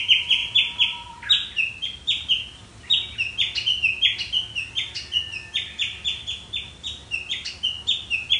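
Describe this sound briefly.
A bird calling in rapid, high trills.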